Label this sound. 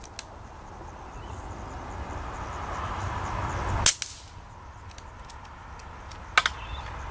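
air rifle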